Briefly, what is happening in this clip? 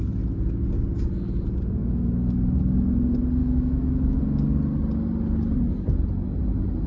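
Mercedes-Benz 300SDL's turbodiesel straight-six heard from inside the cabin.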